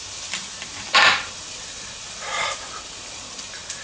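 A spatula set down on a wooden cutting board: one sharp clatter about a second in, followed by lighter taps and handling noises as the hot patty is worked by hand and knife.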